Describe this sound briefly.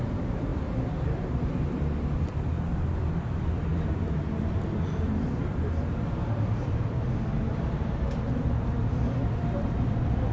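Steady street traffic noise.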